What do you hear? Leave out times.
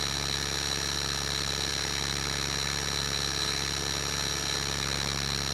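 Align T-Rex 500 electric RC helicopter in flight, picked up by its onboard camera: a steady rushing hiss with the motor and rotor running as steady tones beneath.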